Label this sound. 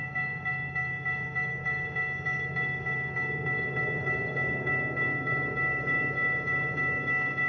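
crossing bell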